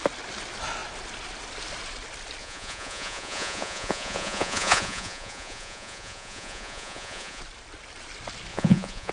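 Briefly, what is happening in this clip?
A steady hiss of background noise, rain-like.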